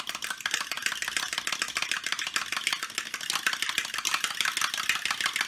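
Two raw eggs being beaten with a metal utensil in a measuring cup: a fast, steady run of clicks as the utensil strikes the cup.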